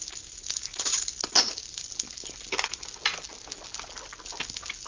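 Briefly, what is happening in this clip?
Close-miked wet mouth sounds of biting and chewing a soft purple gelatin jelly off a wooden skewer: an irregular run of sharp, wet clicks and crackles.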